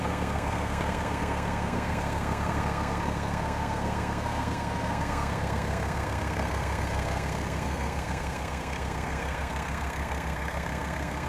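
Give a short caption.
New Holland 480 tractor's three-cylinder diesel engine running steadily with a fast, even beat while driving a belt-powered wheat thresher.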